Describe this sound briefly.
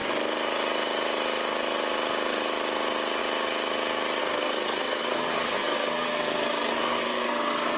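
Small engine of a hydraulic well-pulling rig running steadily.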